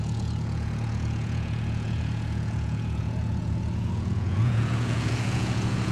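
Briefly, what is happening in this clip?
ICP Savannah S ultralight's propeller engine running.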